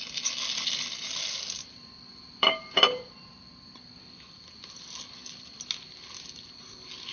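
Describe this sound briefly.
Steady high-pitched insect chorus, a drone at two pitches that never breaks. Now and then a spatula scrapes and taps around a stainless steel mixing bowl.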